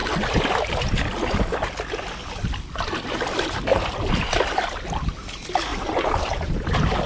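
Water splashing and washing around a kayak on a moving river, in uneven surges over a low rumble.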